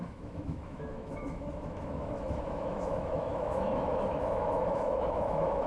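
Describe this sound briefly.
Vienna U-Bahn metro train running, heard from inside the passenger car.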